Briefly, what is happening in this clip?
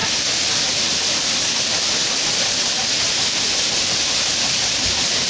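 Waterfall.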